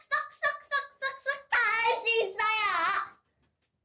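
A young girl's voice singing: a run of short quick syllables, then two long drawn-out notes that waver in pitch, stopping shortly before the end.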